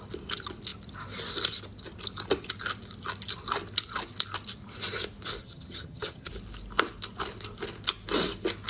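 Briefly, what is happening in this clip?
Close-miked eating sounds: a person biting and chewing meat off cooked pork rib bones, with many irregular wet clicks and crunches.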